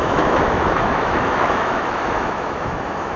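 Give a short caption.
Sea waves washing and splashing against breakwater rocks, mixed with wind buffeting the microphone.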